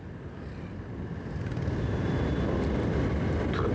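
A Honda Unicorn 163 cc single-cylinder motorcycle engine running as the bike rides along the road, with a steady rumble of engine, wind and tyre noise. It grows louder over the first couple of seconds and then holds steady.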